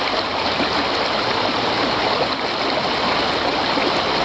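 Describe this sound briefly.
Fast, shallow stream rushing and splashing over stones close to the microphone, a steady, unbroken noise.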